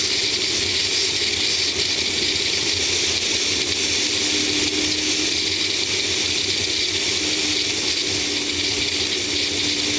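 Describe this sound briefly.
A 2004 Ford Explorer driving at cruising speed, heard from a camera mounted on its hood: a steady rush of wind and road noise over a low engine hum.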